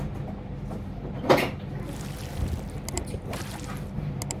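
Handling noise from fitting PVC wall panels: one knock about one and a half seconds in, then a few light clicks, over a low steady hum.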